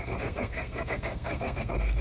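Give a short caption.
Colored pencil shading on spiral-bound sketchbook paper: a faint, steady scratchy rubbing from rapid back-and-forth strokes. It stops briefly several times as the pencil lifts off the page.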